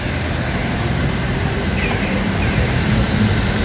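Steady low hum of a motor vehicle's engine running in the street, with faint background voices.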